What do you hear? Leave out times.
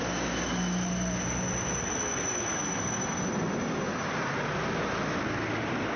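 Running noise inside a moving Siemens Combino tram: a steady rumble of wheels on rails and motor.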